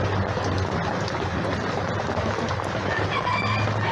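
Rain falling steadily, with scattered dripping ticks. A chicken gives a short call near the end.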